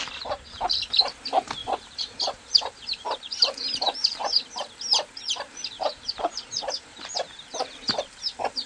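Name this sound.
chicken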